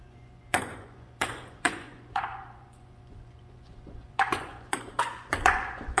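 Table tennis ball clicking off paddles and table: four separate knocks about half a second apart, then a quicker run of hits in a rally from about four seconds in.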